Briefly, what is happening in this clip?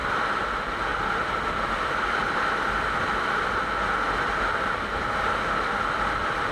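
Motorcycle cruising at highway speed: a steady rush of wind over the microphone with engine and road noise underneath.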